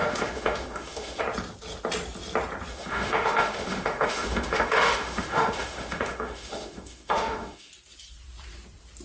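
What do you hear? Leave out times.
A lemon half being twisted and pressed by hand on a plastic citrus reamer over a glass jar.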